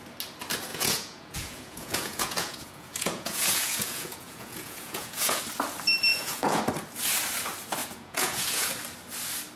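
Cardboard carton being opened by hand: flaps pulled apart with repeated knocks, clicks and short scraping rustles of cardboard, and a brief high squeak about five and a half seconds in.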